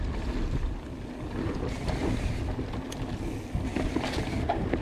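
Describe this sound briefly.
Mountain bike ridden fast down a dirt trail, heard from a handlebar-mounted camera: wind rushing over the microphone, tyres on dirt and the bike's frame and chain rattling, with sharp knocks over bumps.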